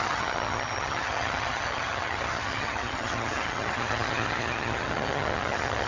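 Distant diesel locomotive working a short passenger train, a steady low engine rumble under an even hiss.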